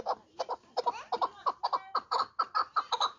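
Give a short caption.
Chukar partridge calling.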